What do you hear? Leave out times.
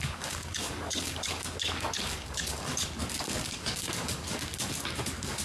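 Hooves of a shod horse striking soft arena footing at a trot and canter: a steady run of short, fairly soft beats.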